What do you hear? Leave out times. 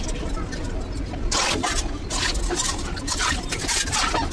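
Hands rinsing cut pieces of hilsa fish in a steel bowl of water.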